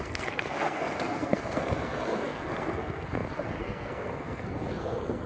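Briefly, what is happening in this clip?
Small river waves lapping and washing onto the shore, with water splashing as a husky puppy swims and bounds through the shallows. Wind buffets the microphone underneath.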